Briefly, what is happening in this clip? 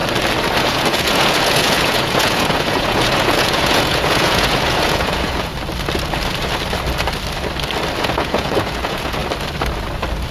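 Heavy rain falling steadily.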